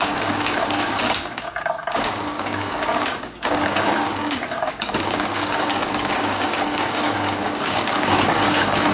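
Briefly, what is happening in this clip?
Agaro Imperial slow juicer running: its motor hums and whines steadily while the juicing screw crushes pomegranate arils, with a constant fine crackle of seeds breaking.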